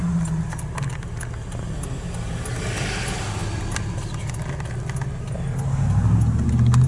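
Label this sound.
car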